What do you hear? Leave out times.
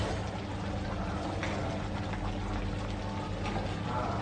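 Tomato sauce simmering in an aluminium wok around a whole carp, while a metal ladle scoops the sauce and pours it over the fish, with a few sharp clinks of the ladle against the wok.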